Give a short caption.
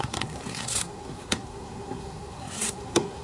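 Green duct tape being folded and pressed onto a milk carton by hand.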